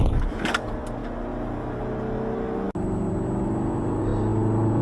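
Car engine and road noise recorded from inside a vehicle by a dashcam, with several sharp noisy bursts in the first second. The sound cuts out briefly about three seconds in, then a steady engine drone rising slightly in pitch as the vehicle accelerates.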